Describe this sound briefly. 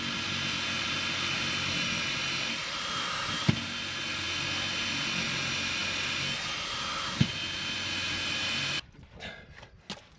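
Power drill running steadily, boring through the wooden hull planking from the outside, with a constant whine and a few short clicks.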